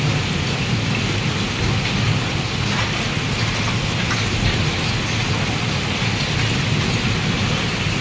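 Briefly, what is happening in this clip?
Hailstorm.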